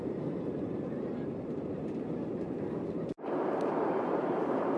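Cabin noise inside an Airbus A320-family jet airliner: the steady rush of the engines and airflow as it speeds down the runway for takeoff. About three seconds in it breaks off for an instant and resumes as the slightly brighter, steady rush of the plane in flight above the clouds.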